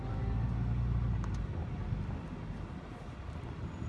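Low, steady rumble of a vehicle's engine and tyres heard from inside the cab while driving on.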